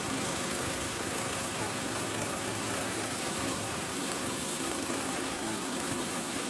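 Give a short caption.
Gas engine of a Woodland Mills HM130 MAX portable band sawmill running steadily while the band blade saws through a log.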